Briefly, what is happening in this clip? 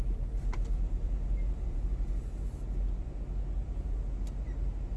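Low, steady rumble of a car heard from inside the cabin while it creeps in stop-and-go traffic, with a few faint clicks.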